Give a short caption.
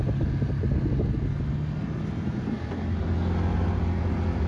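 Four-wheeler (ATV) engine running while being ridden over rough ground.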